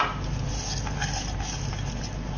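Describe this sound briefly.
Spatula scraping toasted walnuts out of a small glass dish into a glass mixing bowl.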